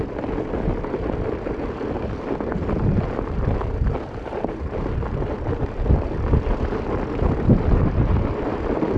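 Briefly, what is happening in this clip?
Strong wind buffeting the microphone while riding a fat bike over packed snow: a steady rushing noise with irregular low gusts.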